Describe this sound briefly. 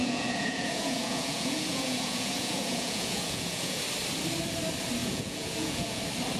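Electric subway train on the Fukutoshin Line running along the platform: a loud, steady rush of wheels and running gear with a wavering hum.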